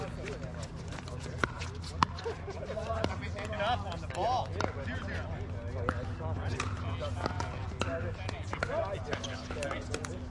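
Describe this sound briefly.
Sharp, irregular pocks of paddles hitting plastic pickleballs on several surrounding courts, overlapping one another, over distant chatter of players and a steady low hum.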